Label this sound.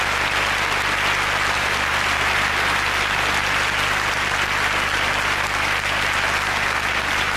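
applause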